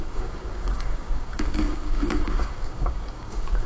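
Light clicks and taps of rubber loom bands being stretched over and snapped onto the plastic pins of a Rainbow Loom, with a couple of sharper clicks midway.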